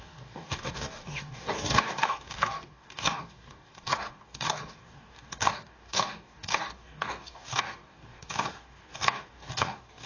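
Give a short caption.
Chef's knife slicing bell peppers and onion on a wooden cutting board.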